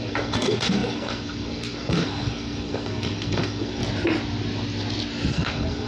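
Scattered light clicks and clinks of metal eating utensils against a glass bowl and plate during a meal, with the loudest about two seconds in, over a steady low hum.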